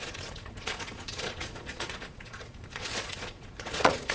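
Clear plastic polybag crinkling and rustling as hands turn over the bag wrapped inside it: short, irregular crackles, with a slightly louder crinkle about four seconds in.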